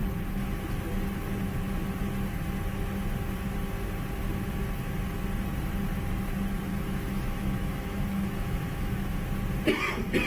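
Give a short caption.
Steady low hum and hiss of background noise.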